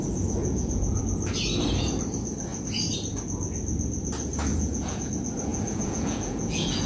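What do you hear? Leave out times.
A faint, steady, evenly pulsing high-pitched insect trill, with a few short chirps over it.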